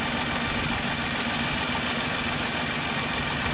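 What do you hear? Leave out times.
An engine idling steadily.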